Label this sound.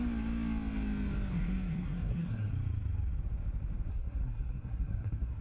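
motorcycle engine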